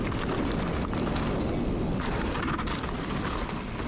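Wind buffeting an action camera's microphone as a mountain bike rolls fast down a dirt trail, with low tyre rumble and sharp knocks and rattles from the bike over bumps.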